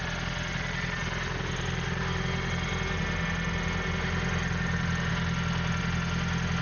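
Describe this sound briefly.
Nissan Skyline DR30 RS Turbo's FJ20ET turbocharged inline-four idling steadily.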